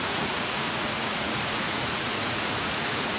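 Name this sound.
waterfall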